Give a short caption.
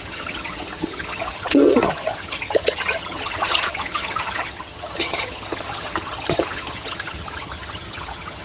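Water splashing and trickling as a cooking pot is rinsed out by hand in a shallow stream, with several sudden louder splashes or knocks.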